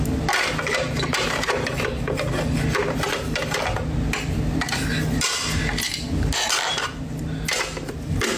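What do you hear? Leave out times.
Clear acrylic storage box being handled: repeated sharp plastic clacks and knocks as the lid and box are set down, fitted and tapped.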